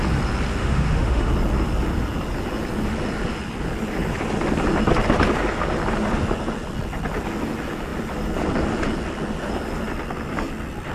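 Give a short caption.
Hardtail mountain bike rolling fast down a dry dirt trail.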